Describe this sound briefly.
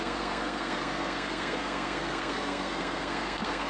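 Creek water flowing steadily.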